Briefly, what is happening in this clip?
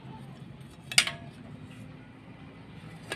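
Scattered light metallic clicks and clinks from a steel square and metal stair-nosing trim being handled and set in place for pencil marking.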